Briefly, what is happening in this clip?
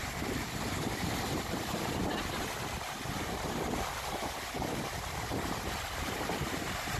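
Small sea waves breaking and washing up over a sandy shore in a steady, uneven rush, with wind buffeting the microphone.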